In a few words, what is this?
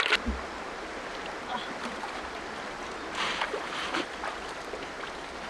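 water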